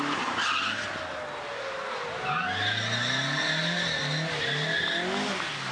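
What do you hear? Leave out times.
Historic Opel rally car engines at full throttle, pitch climbing and falling with each gear change as the cars sweep past.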